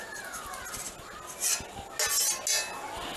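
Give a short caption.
Stainless steel utensils clinking and scraping against a steel bowl and pan as cooked penne is tipped into a thick sauce.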